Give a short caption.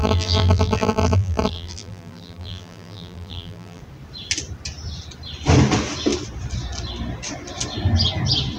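Small birds chirping in short repeated notes.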